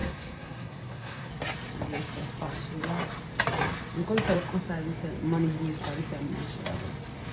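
A spoon stirring a thick ground-beef and tomato meat sauce in a large pan on the stove. The sauce sizzles steadily, and the spoon scrapes and clicks against the pan now and then.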